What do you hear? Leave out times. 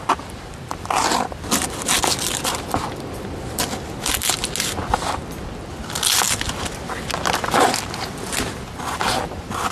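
Kitchen knife cutting through red pepper and red onion on a thin plastic chopping board: irregular crunchy cuts and sharp knocks of the blade on the board, with short pauses between strokes.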